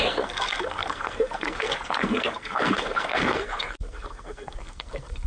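A collie wading through shallow water beside an aluminum canoe, its legs splashing with each step. The splashing becomes fainter about three and a half seconds in.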